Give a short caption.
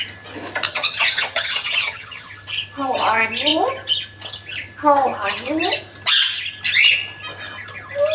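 African grey parrot calling: a busy run of squawks, whistles and chirps with pitch sliding up and down, some of it speech-like chatter, and a few loud shrill calls.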